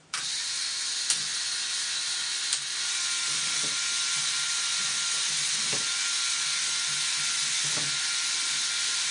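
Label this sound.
toy motor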